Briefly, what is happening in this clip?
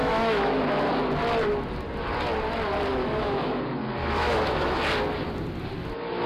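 A Land Rover Defender's engine under hard acceleration, its pitch climbing repeatedly and dropping back at each gear change, over loud road and wind noise.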